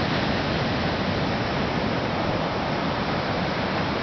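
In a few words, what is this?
ocean surf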